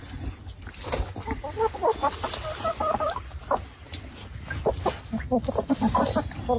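A small flock of backyard hens making many short, low clucks while pecking at cracked corn scattered on straw.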